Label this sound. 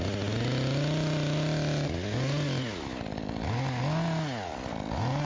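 chainsaw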